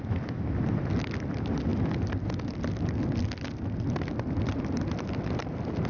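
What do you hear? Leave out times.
Hurricane wind buffeting the microphone in gusts, with rain falling on wet pavement.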